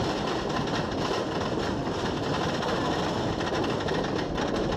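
Wooden roller coaster train climbing its lift hill: a steady mechanical clattering rumble from the lift and the wheels on the track.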